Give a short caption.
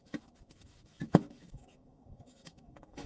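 Handling noise from an amplifier board, its loudspeakers and leads being moved and set down on a tabletop.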